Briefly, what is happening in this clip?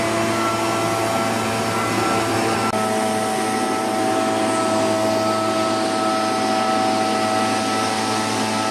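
Cifarelli-engined backpack power mist blower, its two-stroke engine running steadily with the rush of the blower fan as it sprays a fine disinfectant mist.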